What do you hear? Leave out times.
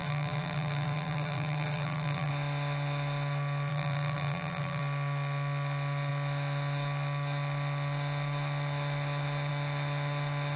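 Multiplex Xeno RC airplane's electric motor and propeller running in flight, heard up close from the airframe.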